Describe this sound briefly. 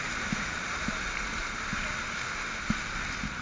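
40-foot speedboat running over open water: a steady noisy rush of wind and spray along the hull with a low rumble, broken by a few short low thumps. The hiss of the spray slowly dies down as the wake shrinks.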